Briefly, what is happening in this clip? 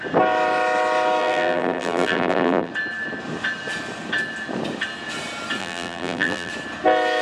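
Air horn of the lead locomotive, a GE ES44AC diesel, sounding for a grade crossing.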